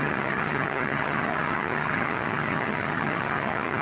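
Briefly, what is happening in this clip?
Muddy floodwater rushing over a road and bridge in heavy rain, a steady loud noise of fast water.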